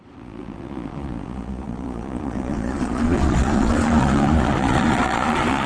Sound effects > Vehicles
final bus 32
Bus Sound captured on iphone 15 Pro.